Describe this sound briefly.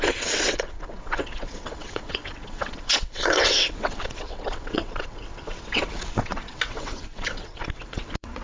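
Close-miked eating sounds: biting into and chewing a strip of chili-dusted pork belly, in irregular bites and chews.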